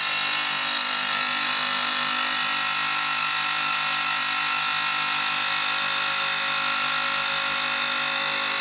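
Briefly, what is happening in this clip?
Nespresso Magimix Inissia coffee machine's pump buzzing steadily as soon as the brew button is pressed.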